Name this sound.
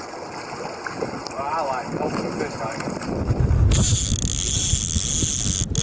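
wind noise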